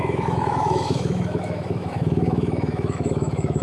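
Yamaha NMAX 155 scooter's single-cylinder four-stroke engine running at low speed, heard from on the bike as a quick, even pulsing that gets a little stronger just past halfway.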